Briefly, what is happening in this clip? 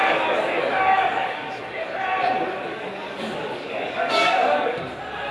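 Voices of a small football crowd shouting and calling, with a few sharp knocks.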